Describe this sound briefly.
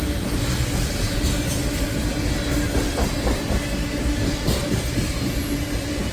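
Freight train cars rolling steadily past, a mix of boxcars and double-stack container well cars, with wheels rumbling and clacking on the rails.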